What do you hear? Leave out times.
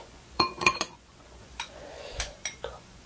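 Metal spoon and chopsticks clicking and scraping against a small glass bowl as fried rice is scooped up.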